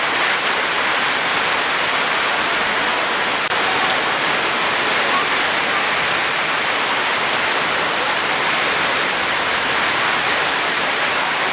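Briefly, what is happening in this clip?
Rain falling steadily: an even hiss that holds the same level throughout, with no breaks or single louder drops.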